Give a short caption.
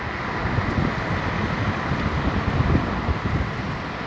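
Steady road and engine noise of a moving car, heard from inside the cabin.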